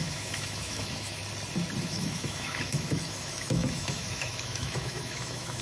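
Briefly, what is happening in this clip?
Wontons and egg rolls deep-frying in a pan of hot oil: a steady, faint bubbling sizzle over a low hum.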